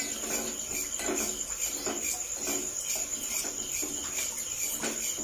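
Crickets chirring in a steady high continuous tone, with a few light clicks of a spoon against the aluminium pot of sugar syrup, one about a third of half a second in.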